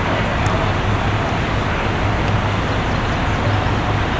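Steady outdoor rumble of road traffic with a low, even engine hum underneath.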